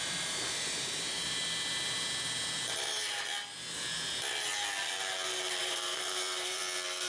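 Dremel rotary tool with a fiberglass-reinforced cutoff wheel running at high speed with a steady whine, grinding against the metal base of a model-railroad track frog to rough up the surface for soldering. The grinding comes in briefly about two and a half seconds in, then again for about three seconds from four seconds in, and the tool winds down near the end.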